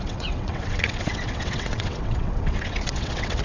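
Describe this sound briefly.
Small birds bathing in a bird bath, splashing water and fluttering their wings, with a few short high chirps.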